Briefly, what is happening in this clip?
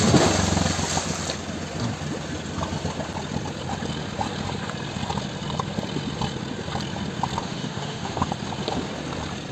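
40 hp four-stroke outboard motor idling steadily.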